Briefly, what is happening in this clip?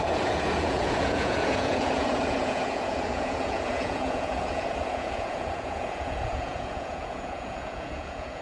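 Freight train of open coal wagons hauled by an ET22 electric locomotive rolling past, its wheels and wagons giving a steady rail rumble.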